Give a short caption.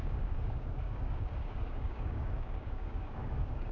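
Wind buffeting the microphone and the rolling noise of a fat-tire electric bike riding along a trail.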